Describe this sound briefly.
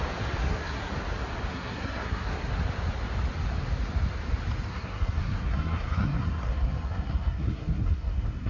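A vehicle driving along a forest road, heard from inside, with a steady deep rumble from the engine and tyres.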